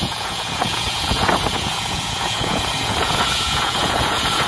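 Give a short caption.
Heavy diesel engine running.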